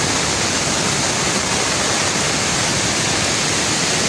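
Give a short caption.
Brown floodwater rushing and churning over a dam spillway: a loud, steady roar of turbulent water.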